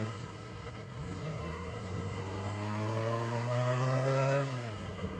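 Motorcycle engine under acceleration, its pitch and loudness rising steadily for a few seconds before dropping off suddenly near four and a half seconds in, with wind rush from riding.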